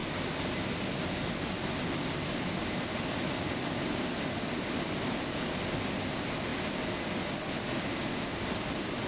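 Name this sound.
car wash dryer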